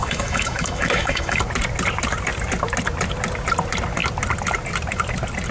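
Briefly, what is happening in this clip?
Used transmission fluid trickling and dribbling through a paint strainer bag into a tank.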